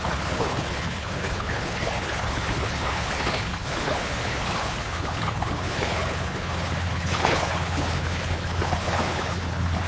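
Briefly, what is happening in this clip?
Bald eagle tearing at raw salmon with its bill.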